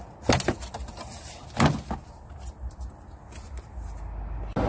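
Plastic engine cover being pulled off its mounting posts on a 2013 Hyundai Elantra: a few sharp plastic knocks and pops, the loudest a little under two seconds in.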